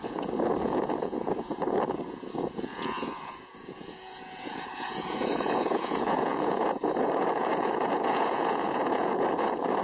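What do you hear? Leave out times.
Mikado Logo 550 electric RC helicopter flying 3D aerobatics: rotor blades whooshing over a steady motor and gear whine.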